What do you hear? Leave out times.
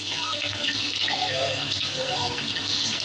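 Hot oil deep-frying pani puri shells: faint, steady sizzling with scattered small crackles and pops as the puris puff up.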